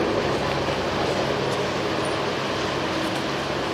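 Boat engines running as a steady low drone under a wash of wind and water noise.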